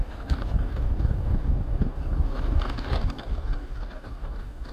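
Rockrider XC50 mountain bike rolling fast downhill on a dirt trail: tyres running over the ground and the bike rattling over bumps in quick irregular clicks. Wind rumbles heavily on the action camera's microphone.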